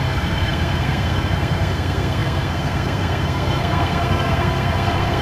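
A steady, low rumbling drone with faint held tones above it, an even tense underscore with no breaks or hits.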